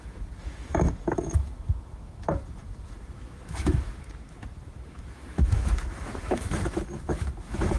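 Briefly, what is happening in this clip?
A 400 kg neodymium fishing magnet on a rope being lowered down a concrete well shaft, knocking sharply against the walls at irregular intervals, with rope scraping in between.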